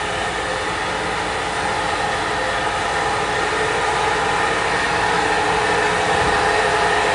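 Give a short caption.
Rice husk vacuum conveyor running.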